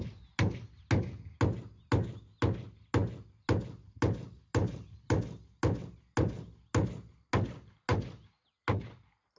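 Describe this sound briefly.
A claw hammer drives nails through the bottom plate of a timber stud-wall frame into the wooden floor deck.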